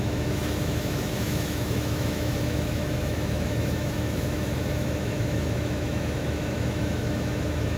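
Steady mechanical rushing noise with a low hum and one steady droning tone, like a running engine or pump.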